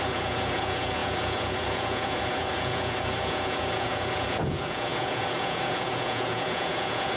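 Chrysler 300 engine idling steadily. About four and a half seconds in there is a single sharp thump, after which the deepest part of the hum is weaker.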